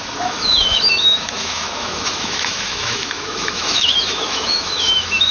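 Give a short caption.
A wild bird repeating a short, falling chirped phrase several times, faint, over a low steady rumble.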